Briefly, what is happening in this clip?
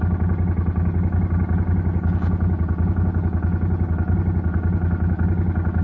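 CF Moto 850 quad's V-twin engine running steadily at low, even revs, heard close up.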